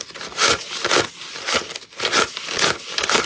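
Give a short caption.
US paper banknotes counted by hand: quick runs of crisp flicks as each bill is thumbed off the stack, with short pauses between runs.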